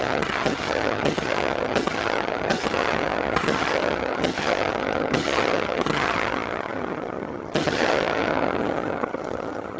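Napoles 57-shot firework cake firing its last shots: about a dozen sharp reports, roughly one every half second to a second, over a dense crackle. One last shot comes about seven and a half seconds in, and then the crackling fades away.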